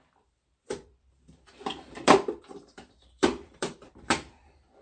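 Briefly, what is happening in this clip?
Irregular clicks, knocks and rattles of the plastic battery case, lid and wiring being handled as the battery management board is worked loose inside a lithium leisure battery.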